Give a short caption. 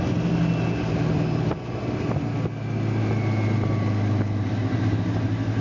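Polaris RZR side-by-side UTV engine running at cruising speed with wind rushing past.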